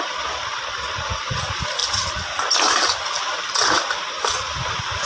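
Small jewellery pieces and their box clinking and rattling as they are handled, in a few short clatters, loudest about two and a half seconds in, over a steady background hiss.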